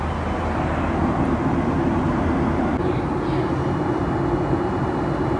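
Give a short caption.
Steady airliner cabin noise in cruise: the even rush of the jet engines and airflow around the fuselage.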